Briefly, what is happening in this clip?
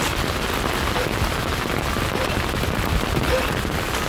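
Steady rain falling, with many separate drops heard striking surfaces.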